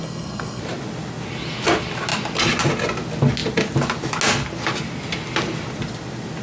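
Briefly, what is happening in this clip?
Scattered sharp plastic clicks and snaps as a plastic pry tool works under a laptop keyboard and its retaining clips pop free of the palm rest.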